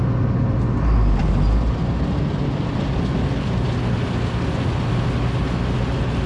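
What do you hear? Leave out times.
Large diesel farm machinery engine running steadily, a deep even hum.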